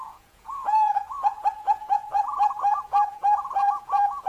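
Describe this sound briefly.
Bangkok-type zebra doves (perkutut bangkok) cooing in their 'keok kok kok kok' call: long rapid runs of short, rolling notes.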